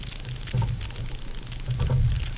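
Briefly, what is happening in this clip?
Fluidesign single scull under way at a slow stroke rate.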